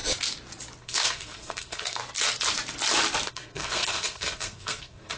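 Foil wrapper of an Upper Deck Marvel Ages trading-card pack crinkling and tearing as it is ripped open by hand, in a run of irregular sharp crackles.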